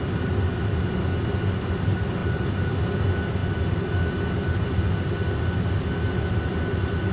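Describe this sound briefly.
Steady cockpit noise of an Airbus A320 full-flight simulator on final approach: a continuous low rumble of engines at approach thrust and airflow with gear down and flaps full, with a thin steady whine above it.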